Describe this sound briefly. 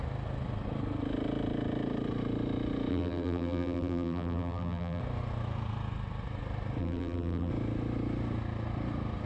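KTM motorcycle engine running under way on a trail ride.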